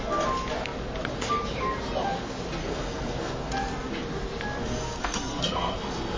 starbucks, armory square
starbucks, jazz, coffee